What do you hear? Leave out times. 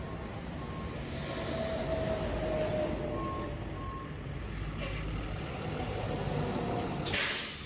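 A Ford F750's 6.7 Power Stroke turbo-diesel V8 idling steadily, with faint on-and-off beeping.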